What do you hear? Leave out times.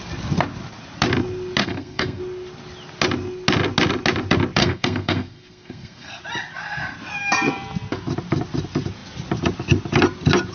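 Heavy kitchen knife chopping garlic on a round wooden cutting board.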